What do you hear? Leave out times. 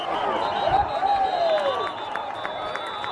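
Football spectators in the stands shouting, cheering and talking over one another as a play runs.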